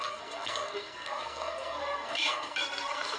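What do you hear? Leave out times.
Close-up eating sounds: a man chewing a mouthful of rice and eggplant.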